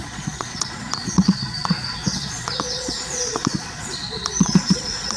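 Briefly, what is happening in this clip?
Songbirds singing in quick runs of repeated high notes, over scattered sharp clicks and taps.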